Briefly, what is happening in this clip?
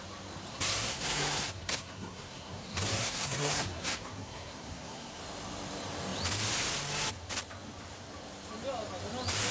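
Vertical form-fill-seal packaging machine running.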